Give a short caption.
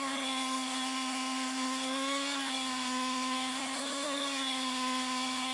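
VEVOR magnetic drill's motor running as it drills a 13/64-inch hole into the cast iron of a Bridgeport mill. Its steady hum dips briefly in pitch several times as the bit takes load.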